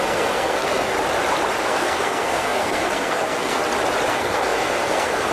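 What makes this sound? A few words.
sea water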